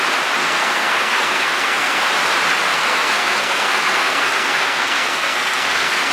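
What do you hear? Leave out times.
Heavy downpour: steady, dense rain pouring onto the garden and trees.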